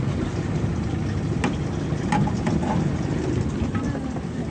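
A boat's outboard motor idling with a steady low rumble, with a few sharp knocks on top.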